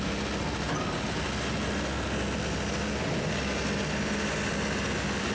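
Heavy diesel engine of a Hino truck running steadily with a deep drone. The low rumble gets stronger about one and a half seconds in.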